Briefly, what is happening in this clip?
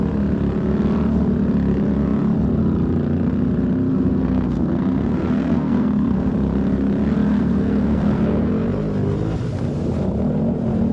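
ATV engine running close by, its pitch rising and falling with the throttle as the quad works along a muddy trail.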